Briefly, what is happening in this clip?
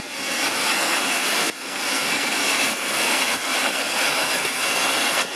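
DB class 218 diesel-hydraulic locomotive working hard as it hauls the train up a steep incline, heard from a coach window over steady wheel and rail noise, with a faint steady whine running through it.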